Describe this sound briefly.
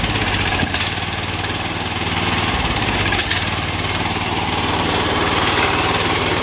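Briggs & Stratton 420cc single-cylinder four-stroke engine on a Blackstone SG 420 stump grinder, just pull-started and running steadily.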